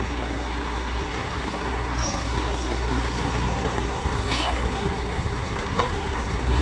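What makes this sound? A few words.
fire truck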